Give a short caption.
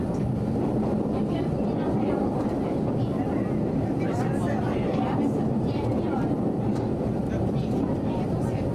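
CP series 9500 diesel railcar running on metre-gauge track, heard from inside the front cab: a steady, loud mix of engine and wheel-on-rail noise with no pause or change.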